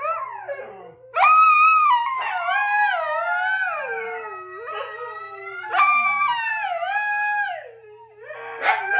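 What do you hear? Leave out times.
Several Siberian huskies howling together, long wavering howls that slide up and down in pitch and overlap one another, with a few short breaks between rounds.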